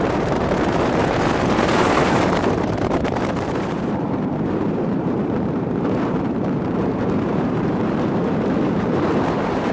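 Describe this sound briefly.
Wind blowing over the microphone together with the road noise of a moving car, swelling and easing a few times.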